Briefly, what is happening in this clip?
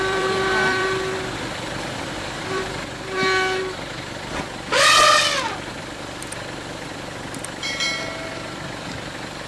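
A vehicle running, with several horn blasts.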